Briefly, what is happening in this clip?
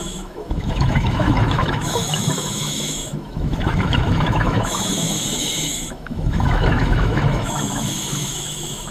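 Scuba diver breathing through a regulator, heard underwater.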